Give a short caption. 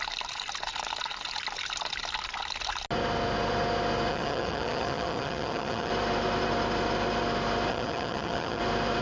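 Water pouring from a pipe outlet and splashing onto rocks below.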